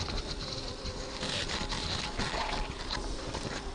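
Small DC motor running faintly off a homemade lead-acid cell, discharging the cell after its forming charge. A faint steady hum runs under irregular clicks and crackles.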